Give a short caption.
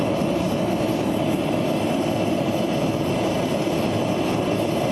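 Gas forge burner running, a steady, even rush of flame.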